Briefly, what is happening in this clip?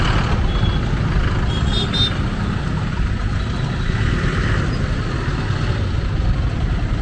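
Train running past the level crossing: a steady, heavy rumble of wheels on the rails, with brief high tones now and then.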